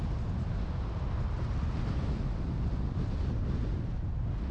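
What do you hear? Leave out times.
Wind rumbling steadily on the microphone of a camera moving along a street, over light traffic noise.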